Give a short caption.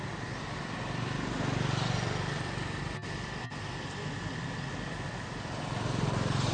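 Background road traffic: a steady low rumble, with two vehicles passing and swelling.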